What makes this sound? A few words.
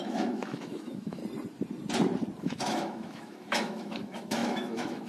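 metal blades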